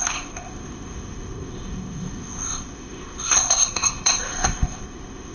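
Metal spoon clinking and scraping against a glass bowl while scooping out chocolate icing: two clinks near the start, then a quick run of several clinks a little past the middle.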